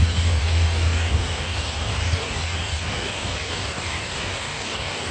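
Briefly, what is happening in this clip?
Heavy rain falling steadily in a storm, a continuous hiss.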